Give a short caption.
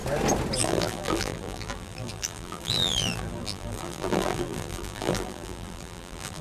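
Aviary finches calling: a scatter of short chirps and tweets.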